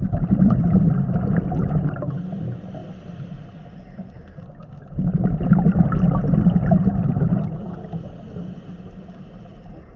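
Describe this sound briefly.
Scuba diver breathing through a regulator underwater.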